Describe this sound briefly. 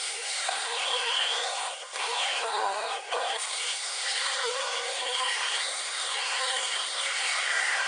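Electric drill in a portable drill guide boring large holes through a wooden board; the motor's whine wavers in pitch as the bit loads up in the wood. It runs in three bursts with short breaks, the last one short.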